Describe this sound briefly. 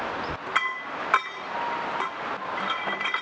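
Metal tent-pitching gear clinking.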